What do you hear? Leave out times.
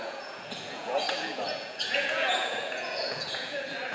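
Basketball bouncing on a gym floor as it is dribbled, with shouting voices from players and the bench in between, echoing in a large hall.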